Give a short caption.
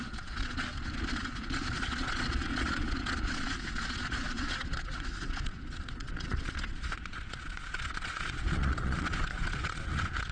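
Strong blizzard wind blasting across the camera microphone in a continuous noisy rush.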